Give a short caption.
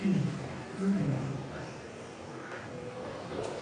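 Several electric radio-controlled touring cars racing, their motors whining and sliding up and down in pitch as they speed up and brake, overlapping one another.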